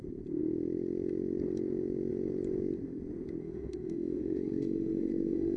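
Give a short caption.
Motorcycle engine running under way, heard from on the bike, its note rising and falling repeatedly with the throttle.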